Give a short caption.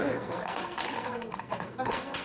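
Indistinct voices talking, with a few sharp clicks and knocks scattered through.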